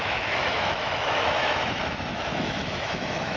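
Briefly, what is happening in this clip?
Jet engines of Airbus narrowbody airliners taking off and moving on the runway.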